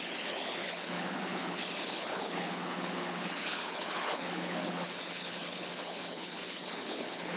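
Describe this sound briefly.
Gravity-feed airbrush spraying paint in five hissing bursts, the trigger released briefly between them.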